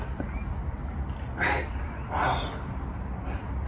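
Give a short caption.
A man breathing hard under effort while pressing a barbell.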